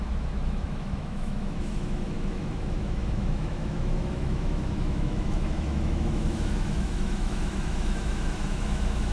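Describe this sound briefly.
Interior ride noise of a MAN NL243 CNG city bus under way: a steady low rumble of the gas engine, drivetrain and tyres.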